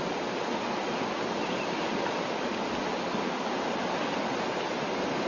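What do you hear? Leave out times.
Steady rush of fast-flowing floodwater, an unbroken noise with no pauses.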